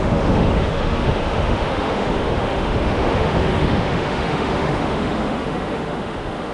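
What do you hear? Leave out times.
Sea surf washing on a beach, mixed with wind rumbling on the microphone. The sound is steady.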